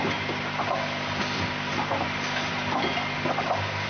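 Automated pneumatic assembly machine with a rotary table running: a steady hum and hiss, with short irregular clicks and knocks from its actuators and moving parts, about three a second.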